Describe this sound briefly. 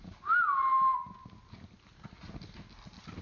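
English bulldog puppies scampering on a hard floor, their paws and nails pattering and scuffling unevenly.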